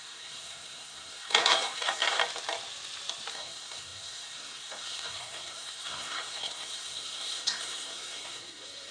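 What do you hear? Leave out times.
Butter sizzling gently as it melts in a stainless steel pot.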